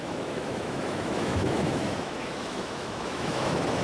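Sea waves breaking and washing up a sandy beach, swelling twice, with wind noise on the microphone.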